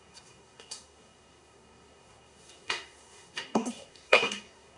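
Knocks and taps on a countertop as a ball of yeast dough is pressed flat and a plastic dough scraper is put down: a faint click about a second in, then four sharp knocks close together, loudest about four seconds in.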